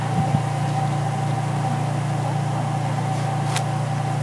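A steady low mechanical hum with a thin constant tone above it and a couple of faint clicks.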